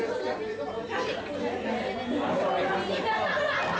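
Busy restaurant chatter: many voices talking over one another at once, steady throughout.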